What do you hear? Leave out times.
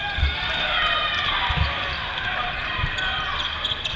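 Basketball game sounds in a large hall: a ball bouncing on the court in scattered thuds, over continuous chatter of players and spectators.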